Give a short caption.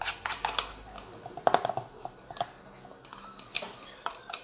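Irregular light taps and clicks of a utensil knocking and scraping against plastic as chopped garlic paste is spooned into a plastic storage container.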